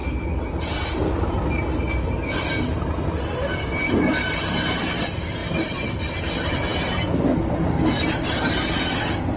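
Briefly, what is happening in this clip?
Class 37 diesel-electric locomotive 37025 moving past, its English Electric 12CSVT V12 diesel running with a steady low note, and repeated high-pitched squeals from its wheels on the track.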